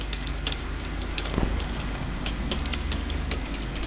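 Computer keyboard typing: faint, irregular keystrokes, about three a second.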